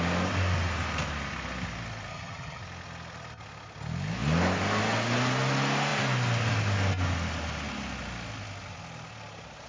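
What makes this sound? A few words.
engine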